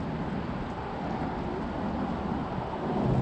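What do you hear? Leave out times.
Steady wind rumble on the microphone, with choppy water lapping against the boat.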